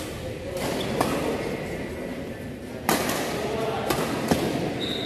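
Badminton rackets striking a shuttlecock in a rally: a string of sharp cracks a second or so apart, the loudest about three seconds in and again at the end, echoing in a large hall.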